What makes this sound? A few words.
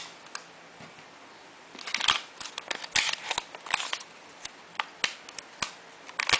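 packaging bag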